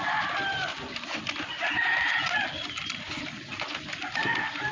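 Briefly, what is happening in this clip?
Chickens clucking and a rooster crowing.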